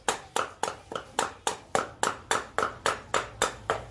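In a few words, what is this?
cleaver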